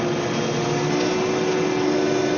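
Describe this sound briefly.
Backhoe loader's diesel engine running at high revs while the machine works.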